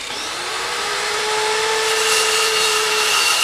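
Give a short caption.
Electric power saw cutting through a wooden board, its motor pitch sagging and recovering as the blade bites.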